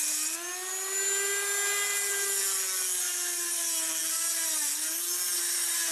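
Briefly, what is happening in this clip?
Handheld rotary tool with a cut-off disc grinding through a steel screw to cut its head off, throwing sparks. The motor whines steadily, its pitch sagging and wavering as the disc bites, with a brief dip a little before the midpoint, over a loud gritty hiss of the grinding.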